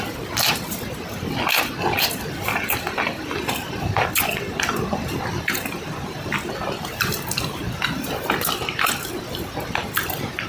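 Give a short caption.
A person chewing while eating pan-fried rohu fish with rice, with irregular sharp clicks and small mouth and finger smacks.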